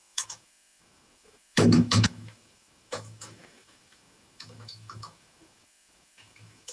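Scattered computer keyboard keystrokes in short runs of a few clicks, the loudest run about one and a half seconds in.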